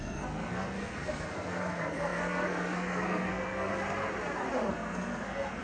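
A car engine revving and held at high revs as the car, stuck in snow, is pushed free; the engine note climbs a little at the start, holds steady, then falls away about four and a half seconds in.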